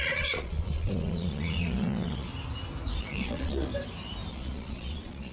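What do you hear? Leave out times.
A domestic cat meowing.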